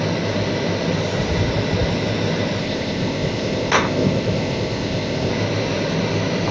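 Steady hiss and low hum from a gas stove with beef simmering in water in a frying pan, with a single sharp click about three and a half seconds in.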